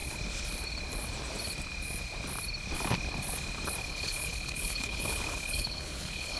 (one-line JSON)
{"title": "Downe, NJ, USA - night field crossing", "date": "2016-08-22 21:30:00", "description": "Crossing a field full of singing insects to reach a pond. Green frogs in pond.", "latitude": "39.25", "longitude": "-75.09", "altitude": "6", "timezone": "America/New_York"}